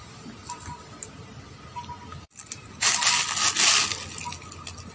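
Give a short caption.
Wet fermented fruit pulp being strained through a plastic sieve over a bucket: liquid splashing and dripping back into the bucket.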